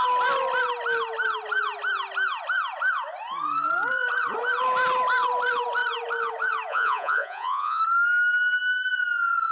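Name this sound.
siren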